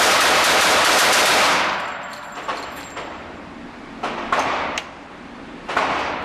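A rapid string of .45 ACP shots from an FN FNP-45 pistol, fired as fast as possible in about a second and a half, ringing in an indoor range. Two shorter, softer bursts of noise follow a few seconds later.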